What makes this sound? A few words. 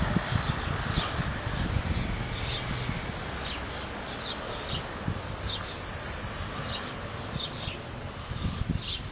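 birds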